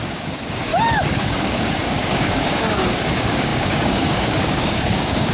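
Boti Falls' twin waterfall pouring into its plunge pool: a steady rush of falling water. About a second in, a single short call rises and falls over it.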